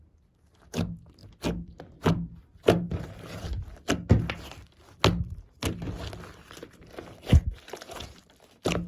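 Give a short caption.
Hands squeezing and kneading a large mass of glossy slime with clay and glitter mixed in: irregular wet pops, clicks and crackles as trapped air bursts from the slime.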